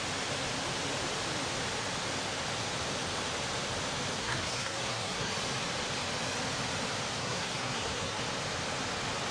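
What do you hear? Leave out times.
Steady rushing of a waterfall and its stream: an even, unbroken water noise.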